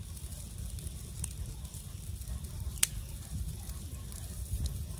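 Wood campfire burning with soft crackling and one sharp pop about two and a half seconds in, over a steady low rumble.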